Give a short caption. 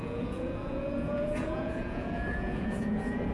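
Alstom Citadis 402 tram's traction motors whining and rising steadily in pitch as it picks up speed, over a low rumble of wheels on rail.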